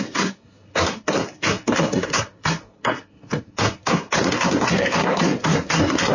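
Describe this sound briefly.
Thick freezer frost being scraped off the walls of a chest freezer by hand.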